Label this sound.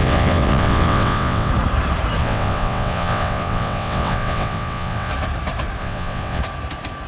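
train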